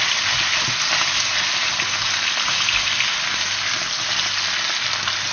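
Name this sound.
frying food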